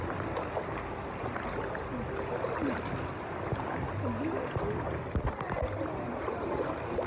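Water running and splashing in a shallow pool as people wade through it, with faint voices in the background. A few sharp splashes or knocks come about five and a half seconds in.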